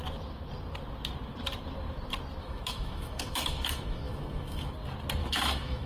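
Irregular small clicks and clacks of hands handling the Surron Light Bee X electric motorbike, with a few louder clacks about three and a half to four seconds in and again about five and a half seconds in, over a low steady street rumble.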